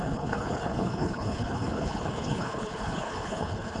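A quadcopter's motors and propellers buzzing steadily as it hovers, held aloft while its battery is run down to the low-battery warning, over a low irregular rumble.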